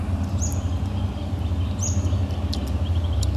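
A small bird chirping a few times, short high notes that fall in pitch, over a steady low outdoor rumble, with faint small clicks of handling.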